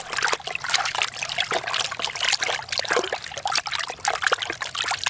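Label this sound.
knife chopping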